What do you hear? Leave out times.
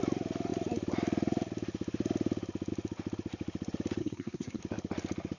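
Sinnis Blade X trail bike's engine running at low, steady revs.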